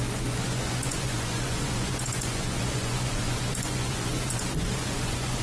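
Scattered clicks of a computer mouse and keyboard, several coming in quick pairs like double-clicks, over a low steady hum.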